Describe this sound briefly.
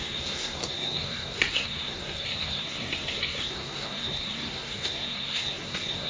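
Steady chorus of forest insects, an unbroken high shrill at two pitches, with scattered faint clicks.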